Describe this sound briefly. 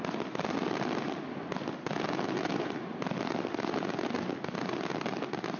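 Aerial firework shells bursting.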